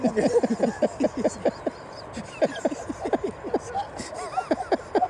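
Alpacas calling: a quick run of short, falling notes, about five a second at first, then more scattered.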